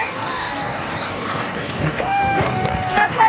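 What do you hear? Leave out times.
Field hockey players and sideline spectators shouting, several voices calling at once and overlapping, with no clear words.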